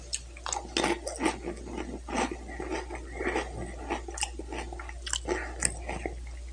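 A person chewing a Doritos tortilla chip dipped in cream cheese: a bite near the start, then many irregular crunches, over a steady low hum.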